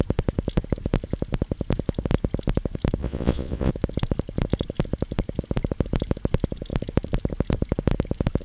Hydrophone stereo drips part of the source material for Walking Holme, an audio and video installation for Holmfirth Arts Festival.